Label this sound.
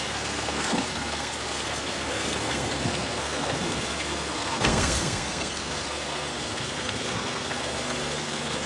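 water sound effect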